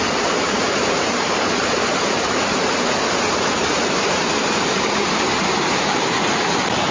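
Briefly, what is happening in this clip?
A rocky mountain stream rushing over boulders, a steady wash of water.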